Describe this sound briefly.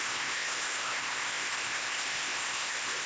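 Shallow mountain river, the upper Noguera Pallaresa, flowing over rounded stones and small riffles with a steady babbling rush of water.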